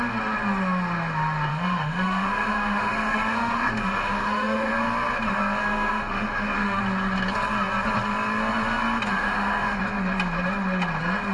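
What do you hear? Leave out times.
Car engine and road noise heard from inside the cabin while driving.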